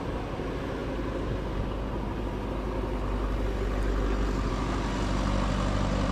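An engine running steadily at a constant speed, a low even drone that grows a little louder about three and a half seconds in.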